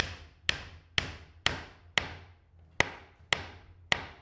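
Hammer driving a quarter-inch wooden dowel peg into a kayak frame's deck-stringer tenon joint: about nine sharp blows, roughly two a second with a short gap midway, each ringing briefly.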